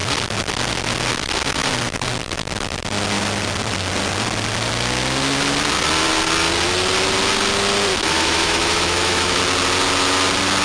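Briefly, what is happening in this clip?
Pit bike engine at race pace, recorded onboard with wind rushing over the microphone.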